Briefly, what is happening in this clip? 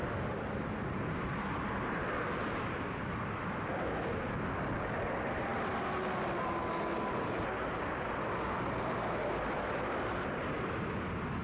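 Steady noise of heavy motorway traffic: trucks and cars passing close by, with tyre and engine noise and a few vehicles' pitch sliding down as they go past.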